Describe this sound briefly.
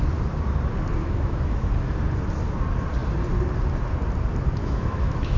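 Steady outdoor urban ambience: a low rumble with faint passing hums and scattered light clicks.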